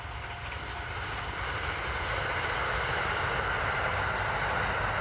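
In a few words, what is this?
train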